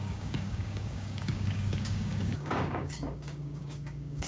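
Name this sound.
whipped cream can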